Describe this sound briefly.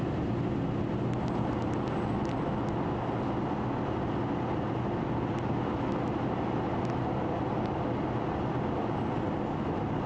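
KiHa 261 series diesel express railcar running at speed through a long tunnel, heard from inside the passenger car: a loud, steady rumble of wheels on rail, engine and tunnel-enclosed air, with a steady low hum running under it.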